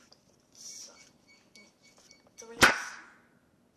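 Hands handling a lump of slime on a tabletop: a soft rustle about a second in, then one sharp knock near three seconds in, the loudest sound.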